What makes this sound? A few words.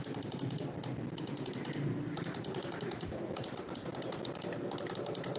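mouse wheel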